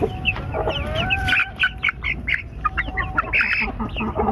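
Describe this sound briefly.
Young Aseel chickens clucking and cheeping, a steady run of many short high calls with a few longer wavering ones among them.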